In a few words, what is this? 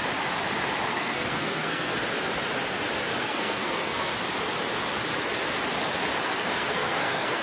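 waterfall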